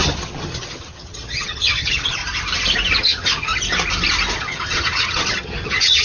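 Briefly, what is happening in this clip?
Cockatiels chirping and calling again and again, in busy bursts.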